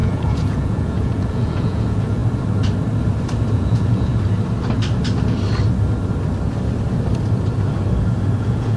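Steady low rumble of a moving vehicle heard from inside its passenger cabin, with a few faint clicks or rattles midway.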